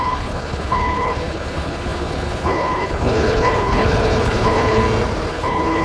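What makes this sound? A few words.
reversing beeper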